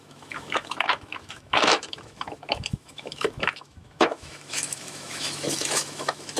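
Plastic rubbish and plastic bottles crinkling, crackling and clattering in irregular bursts as a bucket of it is tipped out and sorted on a wooden dock.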